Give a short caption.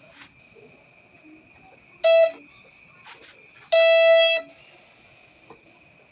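Nokta Makro Jeotech metal detector giving its target signal over metal.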